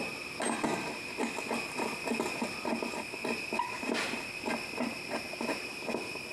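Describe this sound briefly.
Screwdriver turning the cable-clamp screw on a steel electrical box.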